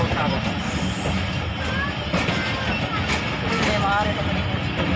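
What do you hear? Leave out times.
Passenger train heard from an open coach doorway as it rolls through a station yard: steady running noise with frequent wheel clicks over rail joints and points.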